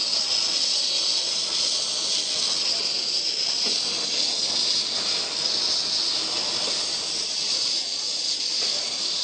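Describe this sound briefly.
Steady high-pitched hiss from a robotic milking unit's vacuum system while its teat cups are attached and milking a cow.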